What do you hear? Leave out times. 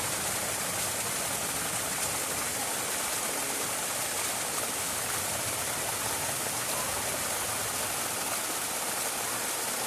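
A steady, even rushing noise, like running water, with no change in level.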